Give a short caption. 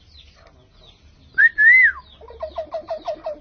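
Caged hill myna mimicking a chicken.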